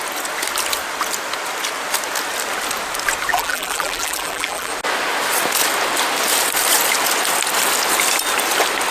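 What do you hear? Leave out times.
Shallow stream running over stones, with hands splashing and sloshing in the water as food is washed in it.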